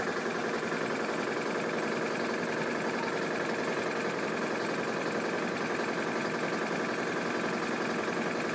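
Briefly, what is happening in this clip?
Small push-mower engine running steadily on HHO (hydrogen-oxygen gas from an electrolyser) instead of gasoline.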